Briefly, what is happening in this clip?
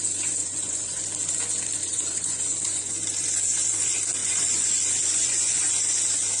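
Tempering sizzling in hot oil: mustard seeds, urad dal, green chili and curry leaves frying with a steady hiss.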